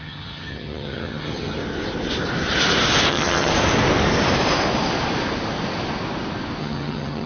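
SEPECAT Jaguar's twin Adour turbofan engines running as the jet rolls past on the runway: a jet rush with a high whine that grows loud about two and a half seconds in, the whine dropping in pitch as it passes, then fading.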